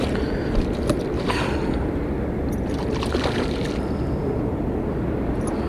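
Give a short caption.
Hooked striped bass thrashing and splashing at the water's surface several times, over a steady rush of wind and water noise.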